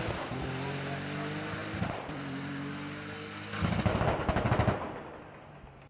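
Hillclimb race car accelerating hard away, its engine pitch rising through one gear, a short break at the upshift about a third of the way in, then rising again through the next. About two-thirds in comes a loud crackling, banging stretch lasting about a second, then the sound fades and cuts off suddenly near the end.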